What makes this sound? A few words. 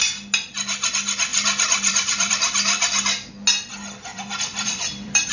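knife sharpening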